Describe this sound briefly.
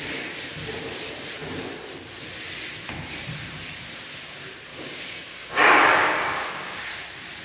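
Whiteboard eraser wiping a whiteboard clean in repeated rubbing strokes.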